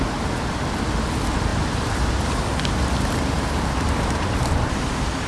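Steady wind buffeting the microphone: a fluctuating low rumble under a constant hiss, with a couple of faint ticks.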